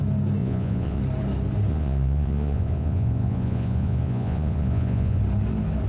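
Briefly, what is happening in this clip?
Small tour boat's motor running steadily on water, a low droning hum that grows a little stronger mid-way.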